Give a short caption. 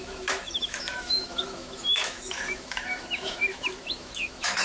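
Small birds chirping repeatedly, with scattered sharp knocks and clatters of objects being handled.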